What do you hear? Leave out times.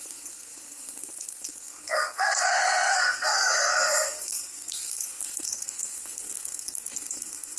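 Banana fritters in batter frying in hot oil.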